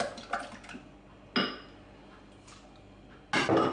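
Glass bowls and kitchen dishes knocking and clinking on a tiled counter: a few light knocks, one sharp ringing clink about one and a half seconds in, and a louder clattering scrape near the end.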